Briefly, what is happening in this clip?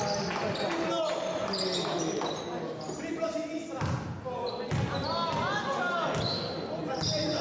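Basketball being dribbled and bounced on a wooden gym floor during a game, with players' voices calling out, all echoing in a large hall.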